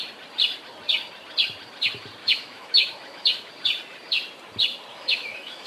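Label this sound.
songbird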